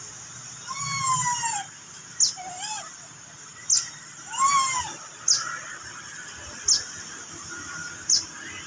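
Two drawn-out animal cries, each rising then falling in pitch, with a shorter wavering cry between them; over them a small bird gives short, sharp high chirps about every second and a half.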